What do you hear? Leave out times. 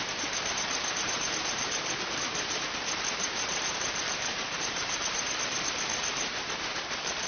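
Crickets chirping in a fast, continuous pulsing trill at two slightly different high pitches. The lower-pitched chirping stops briefly a few times while the higher one carries on.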